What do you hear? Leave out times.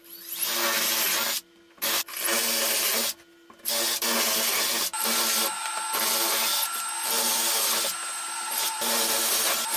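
Drill boring a row of holes through a plywood base plate with a Forstner-style bit, in about ten short bursts with brief pauses between them, one per hole.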